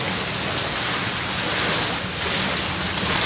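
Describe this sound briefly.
Ocean surf breaking on a beach, a steady rushing noise, with wind rumbling on the microphone.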